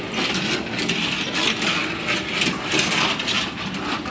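Small metal die-cast toy cars clattering and clinking on a hard surface, a quick irregular run of light metallic clicks and rattles.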